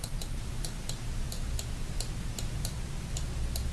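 Computer mouse clicking repeatedly, about three evenly spaced clicks a second, over a low steady hum.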